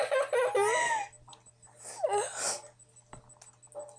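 A child's high-pitched, wordless vocalizing, sliding up and down in pitch, for about the first second, with a shorter cry about two seconds in.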